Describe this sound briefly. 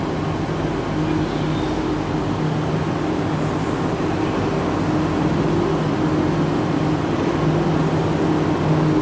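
Sydney Trains Oscar (H set) double-deck electric train pulling into an underground platform and standing, with a steady electric hum throughout.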